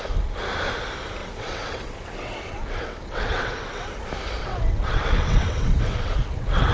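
A cyclist breathing close to the microphone while riding, one short puff every half second to a second. A low wind rumble on the microphone grows stronger in the second half.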